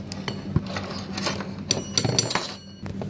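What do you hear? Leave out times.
A spoon clinking and scraping against a stainless steel mixing bowl while marinade ingredients are added.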